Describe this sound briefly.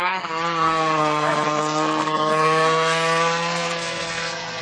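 Snowmobile engines idling.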